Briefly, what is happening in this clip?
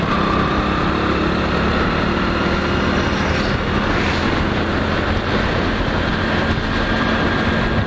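Motorcycle engine running as the bike rides along a road, with wind and road noise and other traffic passing.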